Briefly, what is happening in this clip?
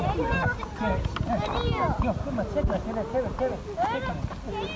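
Several young children's voices chattering and calling out.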